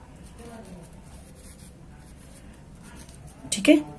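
Pen writing on paper, a faint uneven scratching as words are written out. A short burst of voice comes just before the end.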